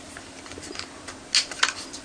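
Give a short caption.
Thin plastic packaging crinkling and tearing as a small wrapped camera accessory is pulled open by hand, in two stretches.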